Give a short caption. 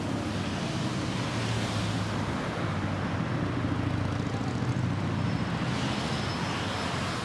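Road traffic: a steady wash of engine and tyre noise with a broad hiss, the low engine hum swelling and easing as vehicles pass.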